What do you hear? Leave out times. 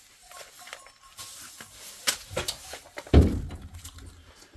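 Goats calling faintly, with light tinkling like small animal bells.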